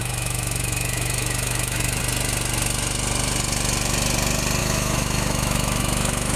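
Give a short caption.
Swaraj Code small ride-on tractor's diesel engine running steadily under load as it pulls a rear rotary tiller through the soil.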